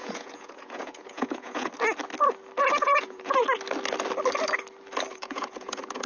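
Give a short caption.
Close-up handling noise from hands working plastic trim and wiring under a car's dashboard: irregular small clicks, scrapes and rustles.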